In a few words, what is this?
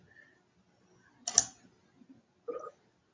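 clicks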